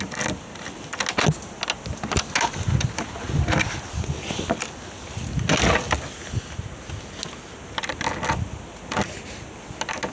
Sound effects > Objects / House appliances
Unlocking and slamming shut a front door. Recorded with my phone.